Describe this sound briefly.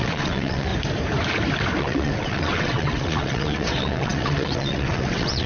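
A hooked fish splashing and thrashing at the surface of a shallow, flowing canal.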